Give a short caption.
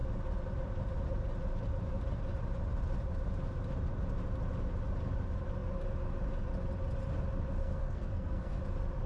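Volvo semi truck driving: a steady drone of engine and road noise, a low rumble with a few constant tones above it that does not change.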